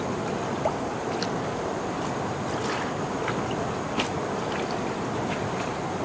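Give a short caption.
Hands scooping and splashing in shallow muddy water: scattered small splashes and squelches over a steady rush of water and a steady high-pitched hiss.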